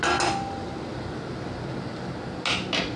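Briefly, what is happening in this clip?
A spoon stirring minced beef in a metal cooking pot, knocking against the pot's side and rim several times.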